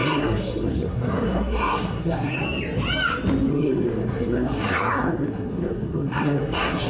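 Young children's high voices calling out and squealing over the chatter of a crowd, in a string of short rising-and-falling cries.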